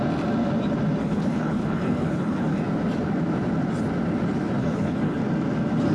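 Steady cabin roar of a Boeing 737-800 in cruise, heard from a window seat over the wing: the drone of its CFM56 turbofan engines and the rush of air past the fuselage.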